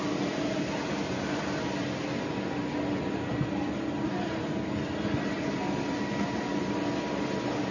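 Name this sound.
machinery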